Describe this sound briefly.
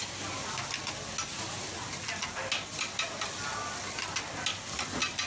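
Cubes of radish cake (char koay kak) and bean sprouts sizzling on a large flat wok, with two metal spatulas scraping and clanking against the pan in quick, irregular strokes.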